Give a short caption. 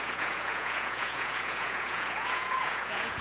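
Audience applauding steadily for a long stretch, starting sharply and holding an even level.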